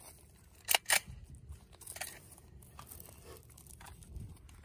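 Hand tearing and crinkling the ripped duct tape and shredded filling of a homemade armor panel around a bullet hole, with two sharp snaps about a second in.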